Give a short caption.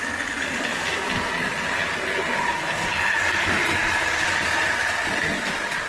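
Model railway locomotive running on the track.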